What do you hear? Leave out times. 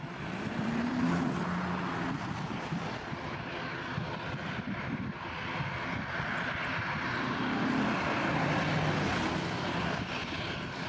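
ATR 72-600's twin turboprop engines with six-bladed propellers at low taxi power, a steady propeller drone. Its pitch briefly rises and falls a couple of times, and it grows slowly louder as the aircraft taxis closer.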